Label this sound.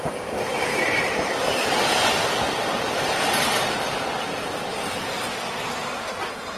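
tram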